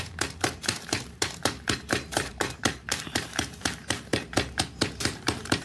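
A metal hammer repeatedly pounding dry baked clay chunks on a plastic sheet, crushing them into smaller pieces and grit. The knocks are quick and evenly spaced, about five a second.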